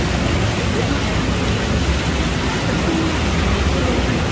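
Steady rushing background noise with faint, distant voices now and then.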